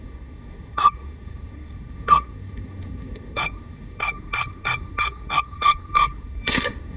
Sony Camera 10 sec self timer and shutter
Recording of my Sony A7ii self timer set to 10 secs featruing the shutter snap at end. Recorded on the Tascam MK 100 - II.
alpha, shutter, a7iii, camera, sony